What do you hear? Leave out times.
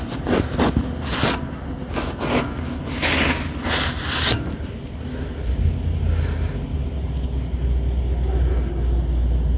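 Handling noise as the camera is moved about under the saw table.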